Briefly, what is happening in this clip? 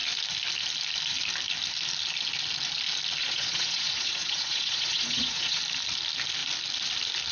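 Gram-flour-coated fish pieces frying in a pan of hot oil: a steady sizzling hiss.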